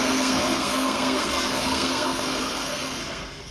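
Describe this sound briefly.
Commercial wall-hung toilet with a flushometer valve flushing.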